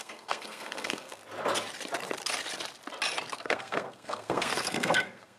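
A pickaxe strikes and pries out an old concrete curb footer in repeated blows about once a second. Broken concrete chunks crack and clink against each other.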